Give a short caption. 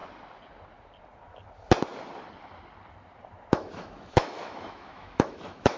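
200-gram consumer repeater cake (After Burner) firing aerial shots one after another.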